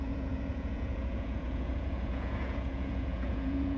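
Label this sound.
excavator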